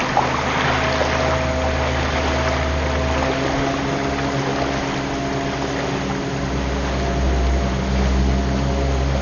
Meramec River, Sullivan, Missouri, USA - Meramec River Jon Boat
It is to be expected that if you float an Ozark stream in the summer on the weekend you will have no peace. Sunday is family day on the rivers and things are a bit tamer. In this recording you can hear a jon boat slow down for a family with small children strewn across the river on giant inflatable pool toy animals. It then speeds up passing me though I have knowingly stopped my packraft on a sandbar. This is all followed by a pickup truck overtaking a car on the two lane highway above the river. Note shouts of appreciation for the boat’s wake and the aggressive driving.
Missouri, United States, 21 August 2022, 11:40